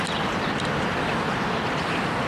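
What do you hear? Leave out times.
Many short, high bird chirps and calls from a flock, scattered throughout over a steady rumble of traffic.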